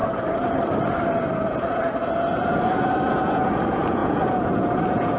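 Sur Ron electric dirt bike's motor whining steadily while riding, its pitch wavering slightly with speed, over tyre noise on a gravel track.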